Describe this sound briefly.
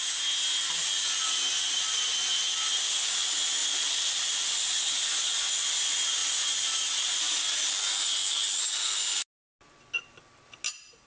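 Steady heavy rain, a loud even hiss, heard from an open garage.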